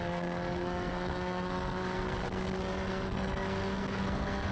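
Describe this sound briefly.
In-car sound of a Locost race car's engine at full racing load, with wind rush in the open cockpit.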